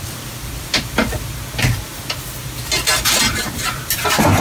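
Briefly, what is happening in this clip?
Scattered clicks and light metallic knocks of bolts, nuts and tools as an automatic vent opener is fitted to a greenhouse's metal roof-vent frame.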